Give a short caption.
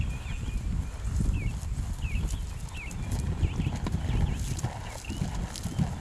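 Dull hoofbeats of a ridden horse moving over grass, growing fainter as it goes off across the field.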